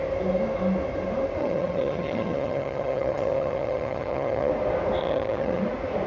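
SMRT C151B metro train running, heard from inside the passenger car: a steady rumble with a single steady tone held over it.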